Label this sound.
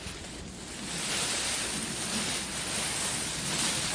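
branches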